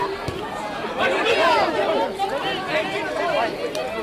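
Several voices shouting and calling over one another, continuously, as open play goes on in a rugby match.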